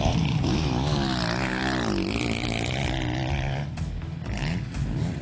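Motocross bike engines running and revving on the track, the pitch sweeping up and down between about one and three seconds in, then running steadier.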